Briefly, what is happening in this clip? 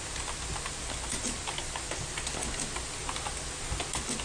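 Computer keyboard being typed on: faint, irregular clicking keystrokes, scattered unevenly, over a low steady hum.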